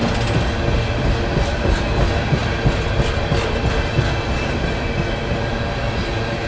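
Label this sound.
freight train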